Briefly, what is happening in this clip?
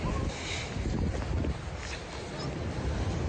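Wind buffeting the microphone.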